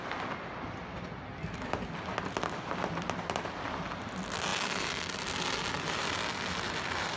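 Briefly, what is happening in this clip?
Aerial fireworks display.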